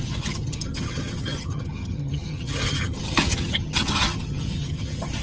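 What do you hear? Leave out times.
Aluminium foil wrapper of a burrito crinkling in several short bursts as it is handled, over a steady low hum.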